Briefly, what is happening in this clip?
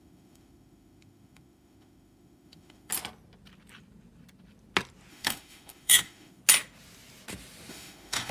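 Small metal baitcasting-reel parts clicking and clinking as they are handled and set down on an aluminium tray.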